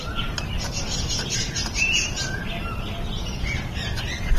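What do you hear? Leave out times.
Small birds chirping over and over.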